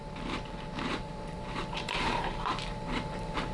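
A mouthful of Honey Nut Cheerios in almond milk being chewed, with crunches about twice a second and two sharper crunches a little past the middle.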